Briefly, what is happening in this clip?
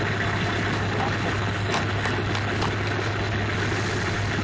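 Steady cabin noise of a jet airliner on approach with its landing gear down: a constant low drone under an even hiss of engines and rushing air.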